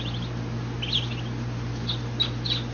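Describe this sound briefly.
Muscovy ducklings peeping in quick clusters of short, high chirps while brooded under the hen, over a steady low hum.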